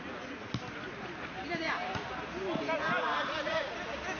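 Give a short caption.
Players' voices calling out during play, with a few sharp thuds of a football being kicked.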